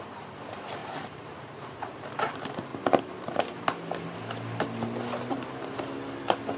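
A knife slitting packing tape along a cardboard box, with the tape crackling and tearing and the cardboard scraping and rustling. It starts sparse and turns into a run of sharp clicks and scrapes from about a third of the way in.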